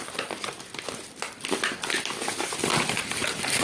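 Kraft paper bag of whole-grain wheat flakes rustling and crinkling as it is handled, in irregular crackles.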